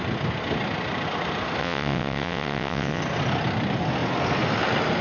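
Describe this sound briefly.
A John Deere 6105E tractor's four-cylinder turbo diesel engine running steadily as the tractor is driven.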